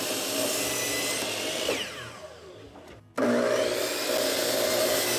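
A DeWalt miter saw starts and cuts a 45-degree bevel through a white AZEK PVC trim board, then its blade winds down with a falling whine. About three seconds in, the saw starts again for a second loud run.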